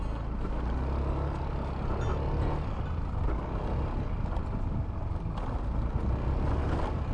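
Yamaha Aerox 155 scooter's single-cylinder engine running steadily under way on a rough road, with a heavy low rumble and a few short knocks from the bumpy ride.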